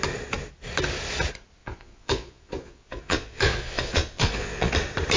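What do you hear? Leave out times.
Wood glue being spread by hand over hardwood veneer for a laminated glue-up: irregular rubbing and smearing strokes.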